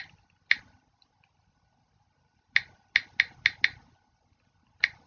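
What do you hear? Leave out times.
Computer keyboard being typed on in short bursts of a few sharp key clicks.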